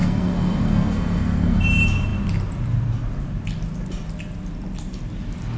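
Fingers mixing rice with dal on a steel plate: soft wet squishing with occasional light clicks of fingers against the metal.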